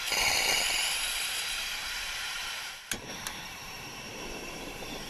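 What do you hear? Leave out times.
Close-up camp-cooking sounds over a portable butane stove.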